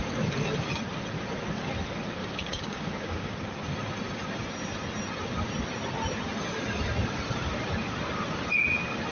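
Steady city street traffic noise, with light rustling as a riding jacket sleeve and gloves are adjusted. A short high chirp about eight and a half seconds in.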